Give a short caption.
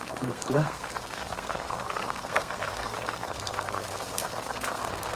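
Pork sinigang broth boiling in a metal pot: a steady bubbling with many fine crackles and pops.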